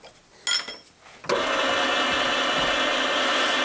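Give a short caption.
Milling machine spindle running with a twist drill cutting into a thick metal ring: a steady motor whine with several held tones.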